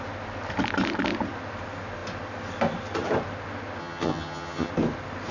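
Several light knocks and clacks of kitchen handling, a quick cluster of three about a second in and then single ones every second or so, over a steady low background noise.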